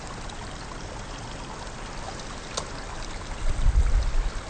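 Wind blowing over the microphone as a steady rushing hiss, with a loud low buffeting gust about four seconds in. A single sharp click just before the gust.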